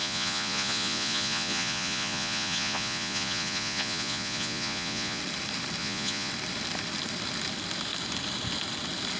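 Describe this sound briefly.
Fire engulfing a 2016 New Holland T175 tracked tractor, burning with a steady crackling hiss and scattered sharp pops.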